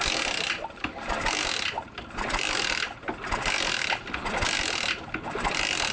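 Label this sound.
motorcycle kick starter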